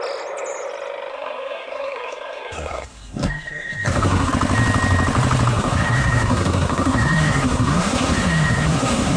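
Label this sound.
tractor engine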